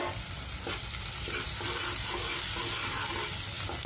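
Chopped onion and whole spices sizzling in hot oil in a nonstick frying pan, with a spatula stirring and a few knocks against the pan, one near the end.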